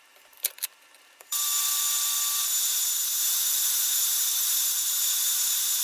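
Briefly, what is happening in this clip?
Roctech RC5X5S CNC router spindle running steadily while machining an oak shelf, a high-pitched whine with several held tones.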